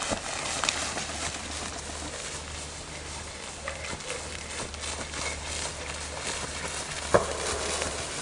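Tall grass rustling as a wheaten terrier puppy and a person run through it, with a few faint footfalls and clicks.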